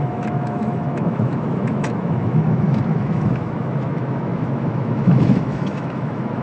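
Steady road and engine noise heard inside a moving car's cabin. A few faint clicks come early, and a brief louder thump sounds about five seconds in.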